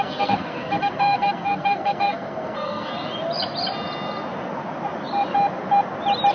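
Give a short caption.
Metal detector beeping in quick runs of short, same-pitched tones as its coil is swept over the ground.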